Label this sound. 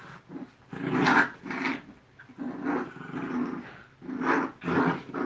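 dog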